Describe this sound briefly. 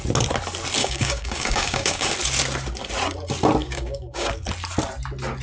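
Shrink-wrapped trading-card boxes and packs being handled: irregular crinkling of the plastic wrap, with scrapes and sharp knocks of the cardboard boxes on the table.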